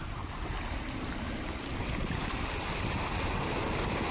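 Small sea waves washing and breaking on the shore, with wind rumbling on the microphone; the surf grows louder in the second half.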